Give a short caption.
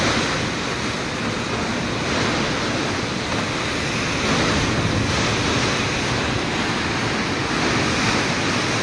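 Typhoon-force wind and heavy rain, a loud steady rushing that swells and eases with the gusts.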